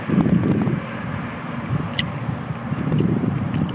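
Wind buffeting the microphone outdoors: an uneven low rumble, strongest in the first second, with a few faint clicks near the middle and later.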